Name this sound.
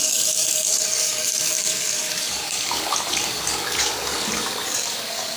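water tap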